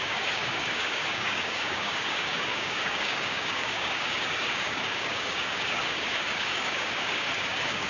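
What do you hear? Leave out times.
Heavy rain falling steadily, with water pouring off roof eaves in streams and splashing onto a wet yard.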